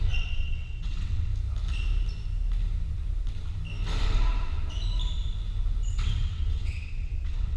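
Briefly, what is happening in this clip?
Basketballs bouncing on a wooden sports-hall floor, with short, high squeaks from players' shoes on the court, echoing in the large hall over a steady low rumble.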